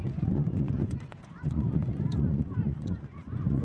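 Rumbling wind and handling noise on a handheld camera's microphone as it moves across the field, with faint children's voices and calls in the distance.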